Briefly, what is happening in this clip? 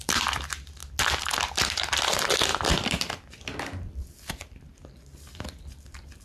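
Soft clay-like slime being squeezed, pressed and pulled apart by hand, giving crackly, crinkly sticky noises.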